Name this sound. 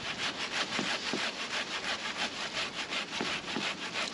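hand saw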